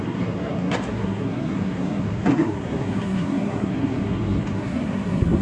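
JCB 3CX backhoe loader's diesel engine running as the backhoe arm and bucket work the soil, its note shifting with hydraulic load. There are a couple of sharp knocks, and it gets louder near the end.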